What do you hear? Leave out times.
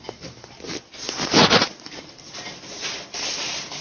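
Zipper of a small sling pouch being worked in several short rasping pulls, with rustling as the bag and its strap are handled. A single sharp click late on.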